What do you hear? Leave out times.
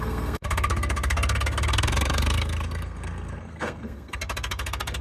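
Tractor diesel engine running while the tractor is driven, with a dense, even firing beat.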